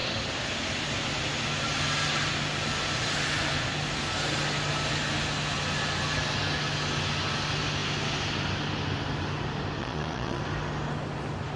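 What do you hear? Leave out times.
Fessmann BK 2 electric rack baking oven running.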